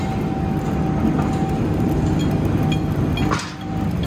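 Steady machinery hum from a steel-fabrication floor, with scattered metallic knocks and clinks from metalwork and one louder knock about three and a half seconds in.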